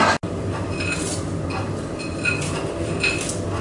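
Light clinks of a small dish and utensils at a cooking pot, five or six scattered taps.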